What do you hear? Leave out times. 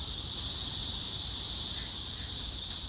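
A loud, steady chorus of cicadas: an even, high-pitched drone with a low rumble underneath.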